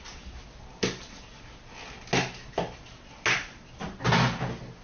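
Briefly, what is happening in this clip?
A cardboard trading-card hobby box being opened and handled on a glass counter: a string of sharp taps and knocks as the lid and cards are lifted out and set down.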